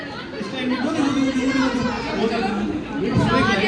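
Party guests chattering: many voices talking at once, overlapping, with no single speaker standing out.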